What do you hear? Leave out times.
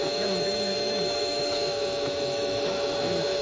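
Steady electric hum of a radio-controlled model wheel loader's small electric motors as it creeps and turns, with faint voices in the background.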